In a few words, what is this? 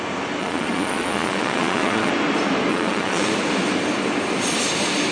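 passenger train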